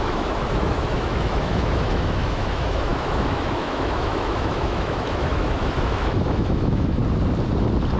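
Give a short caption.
Fast, shallow river rapids rushing over stones, a steady rush of water, with wind buffeting the microphone.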